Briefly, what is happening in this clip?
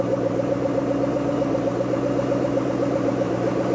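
2010 Ford Mustang GT's 4.6-litre V8 idling steadily through its stock mufflers and dual exhaust tips, heard from behind the tailpipes.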